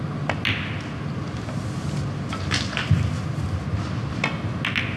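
Snooker balls clicking on the table: sharp cue-and-ball clicks about half a second in, a dull thud a couple of seconds later as a potted ball drops into a pocket, then a few more clicks near the end.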